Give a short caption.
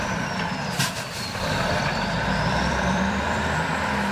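Clark Michigan 475B wheel loader's diesel engine working under load, its revs swinging up and down repeatedly with a high whine that falls and rises along with them.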